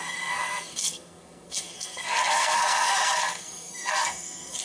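Kyosho Mini-Z 4x4 Jimny radio-controlled crawler's small electric motor and gearbox whining in stop-start bursts as the car is driven down off an obstacle, the longest burst over a second.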